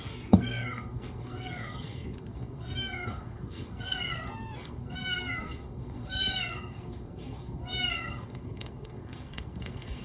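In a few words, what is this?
kitten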